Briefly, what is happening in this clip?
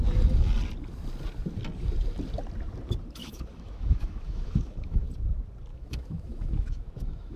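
Wind buffeting the microphone in gusts, with choppy waves lapping against the side of a small fishing boat and a few short knocks.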